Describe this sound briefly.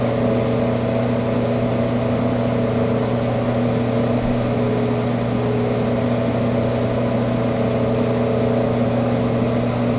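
A steady low drone of several held tones, unchanging in pitch and level.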